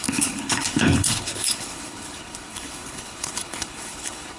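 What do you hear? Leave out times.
Small hand-tool sounds of fine model work.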